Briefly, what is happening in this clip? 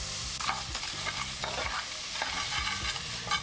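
Sliced onion, garlic and ginger sizzling in hot oil in a frying pan on a portable butane stove, stirred with a spoon that scrapes and clicks against the pan: the aromatics are being sautéed.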